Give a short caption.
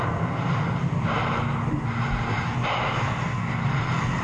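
A steady low hum.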